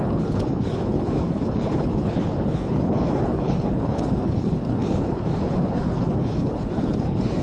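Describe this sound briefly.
Wind buffeting the microphone on a road bike riding at about 35 km/h: a loud, steady, low rush of air with a few faint ticks.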